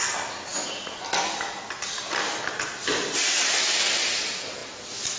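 Light clicks and knocks of a battery and its leads being handled on a wooden desk as the battery is taken out and turned round in a small demonstration circuit. About three seconds in there is a rustle lasting over a second.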